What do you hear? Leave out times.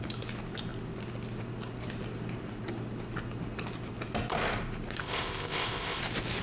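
Close-up, quiet chewing and biting of a cheeseburger, with small wet clicks of the mouth.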